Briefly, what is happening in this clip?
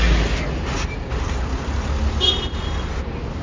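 Street traffic: a steady low rumble of cars on the road.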